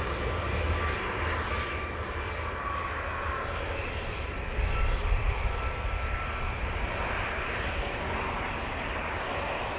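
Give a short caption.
Jet airliner's engines running loud at close range: a steady rumble with high engine whine tones that slowly fall in pitch.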